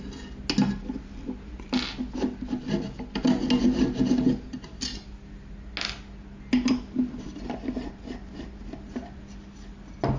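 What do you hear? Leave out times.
A screwdriver backing out the small screws of an aluminium case lid: scattered clicks and rubbing scrapes of metal on metal.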